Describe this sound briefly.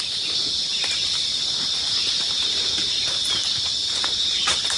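A steady, high-pitched insect chorus.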